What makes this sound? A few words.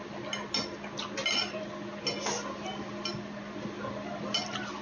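chopsticks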